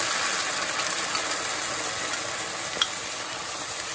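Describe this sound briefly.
Homemade tamarind sauce sizzling hard as it hits a hot pot of caramelized palm sugar and ginger, the sizzle slowly dying down as the liquid cools the pan.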